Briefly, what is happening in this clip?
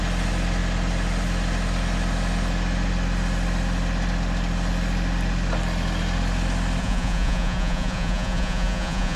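Mahindra 1626 compact tractor's diesel engine running steadily under the backhoe work.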